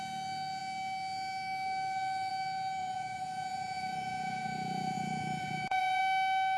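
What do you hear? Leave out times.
A siren sounding one long, steady note that neither rises nor falls, sounded to mark the moment of the Indonesian independence proclamation commemoration.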